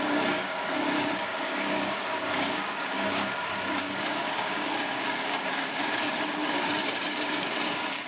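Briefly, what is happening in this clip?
Electric motor of a homemade wood lathe running steadily, with a hand chisel cutting and scraping a spinning wooden blank.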